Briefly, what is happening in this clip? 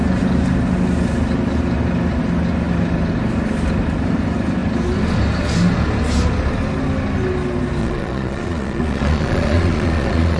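Scania K230UB single-deck bus's diesel engine and ZF automatic gearbox, heard from inside the passenger saloon while the bus drives, the engine note stepping and gliding as it changes speed, over steady road rumble. A few sharp rattles from the cabin break in now and then.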